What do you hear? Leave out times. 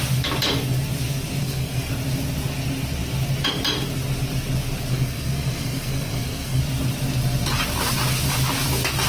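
Long steel ladle stirring and scraping thick paneer masala gravy around a metal frying pan, with the gravy sizzling, and a few sharper clinks of the ladle against the pan. A steady low hum runs underneath.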